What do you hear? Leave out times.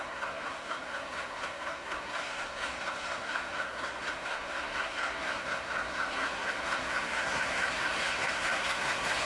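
Indian Railways WDG3A diesel locomotive with its ALCO V16 engine running hard as it pulls a passenger train away from a station, a throbbing engine beat that grows steadily louder as it approaches and passes.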